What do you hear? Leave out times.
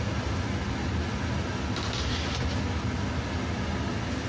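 Minced garlic sizzling in hot oil in a non-stick wok on an induction hob, over a steady low rumble.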